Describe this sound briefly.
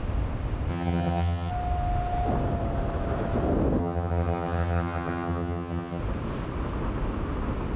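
Strong wind buffeting the microphone of a paraglider in flight, a steady heavy rumble.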